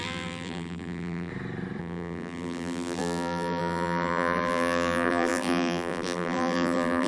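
Kawasaki Z250 parallel-twin motorcycle engine revving up under acceleration. Its pitch climbs for a few seconds, drops suddenly at a gear change about five and a half seconds in, then rises again.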